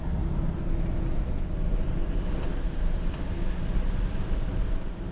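Camper van driving along a road, heard from inside the cab: a steady low engine and road rumble.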